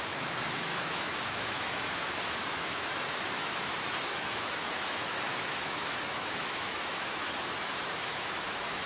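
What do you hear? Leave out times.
Steady rain falling, an even hiss throughout.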